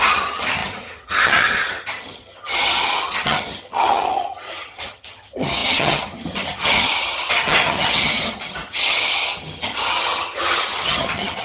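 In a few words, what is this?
breathing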